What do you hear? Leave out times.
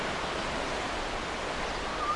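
Small waves breaking and washing up on a sandy beach.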